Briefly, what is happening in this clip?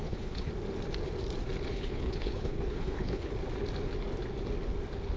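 Gravel bike riding along a forest singletrack: continuous tyre noise over dirt and gravel, with many small clicks and rattles from bumps in the trail and wind on the microphone.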